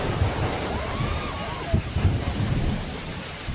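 Storm wind near a tornado buffeting the microphone: a low rumble under a steady hiss. A short pitched cry rises and falls about half a second in.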